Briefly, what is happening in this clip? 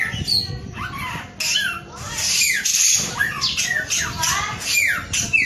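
Caged male samyong songbird singing in full voice.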